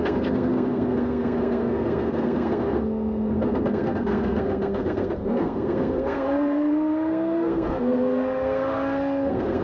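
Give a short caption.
Lamborghini Gallardo Super Trofeo Stradale's V10 heard from inside the cabin through a straight-through race exhaust with no catalytic converters, accelerating hard. The engine's pitch climbs and drops back at each upshift several times.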